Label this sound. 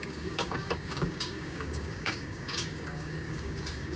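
rooster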